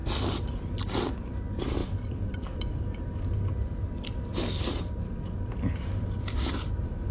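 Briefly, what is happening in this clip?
A person eating noodles with chopsticks: repeated short slurps and chewing, mouth at the plate.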